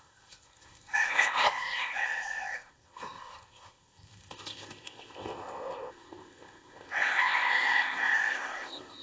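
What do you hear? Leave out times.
Chickens clucking in short scattered sounds.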